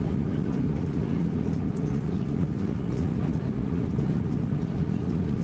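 Airbus A330-300 cabin noise while taxiing: a steady low rumble with a constant hum from the engines at taxi power and the airliner rolling along the taxiway.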